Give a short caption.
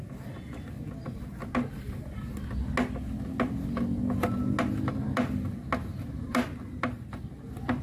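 Irregular clicks and taps of hard plastic and small metal parts being handled: bolts, plastic wing knobs and a screwdriver against a plastic tricycle wheel hub and mudguard as they are fitted together.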